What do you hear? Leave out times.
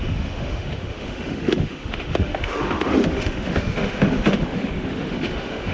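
Mountain bike riding fast down a dirt singletrack: knobby tyres rolling and crunching over dirt and roots, with the bike rattling and clattering over bumps throughout and wind rushing past the microphone.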